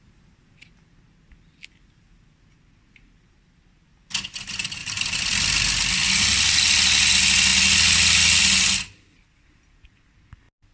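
LEGO pneumatic inline three-cylinder engine (LPE Power SYS Inline 3) running on compressed air fed from a can: about four seconds in, a rapid clatter starts and quickly builds into a loud, steady rush of escaping air over a low hum, which cuts off suddenly about five seconds later.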